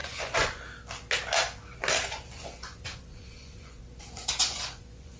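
Packaging of a computer mouse being opened and handled: irregular rustling, scraping and crinkling, the loudest right at the start.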